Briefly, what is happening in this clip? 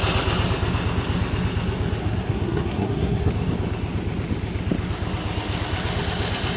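Touring motorcycle engine running under way, with a steady low rumble and wind noise on the rider's microphone.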